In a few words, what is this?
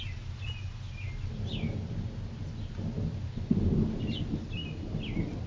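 thunder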